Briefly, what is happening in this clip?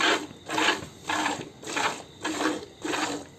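Milk squirting from a cow's teats into a plastic bucket as the cow is milked by hand.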